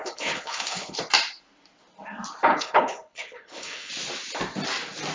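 Cardboard box flaps and packing paper rustling and crinkling as a large shipping box is opened and unpacked, with irregular scrapes and light knocks and a brief lull about one and a half seconds in.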